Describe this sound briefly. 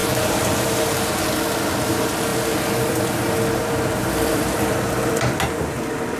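Water hissing and bubbling in a hot wok of shredded cabbage and carrot as a spatula stirs the vegetables, a steady sizzle.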